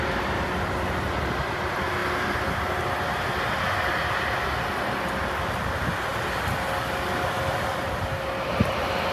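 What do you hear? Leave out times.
Steady distant engine drone with a faint constant hum, under wind buffeting the microphone.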